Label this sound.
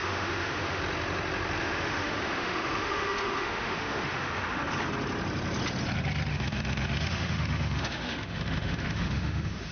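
car engine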